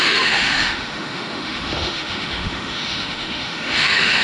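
Spinning reel cranked in two short bursts about four seconds apart, with a pause between: the step-by-step jig retrieve of a lure along the bottom.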